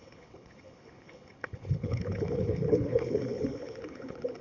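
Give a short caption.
Scuba regulator exhaust bubbles heard underwater.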